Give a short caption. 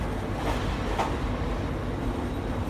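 LNER Azuma passenger train rolling slowly past along the platform and pulling away. Under the steady rumble and hum there are irregular sharp clicks from the wheels on the track.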